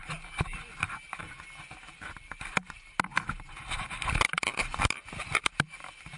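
Phone microphone being jostled and rubbed in the hand, giving many sharp knocks and rustles over rushing noise, with voices of people around it.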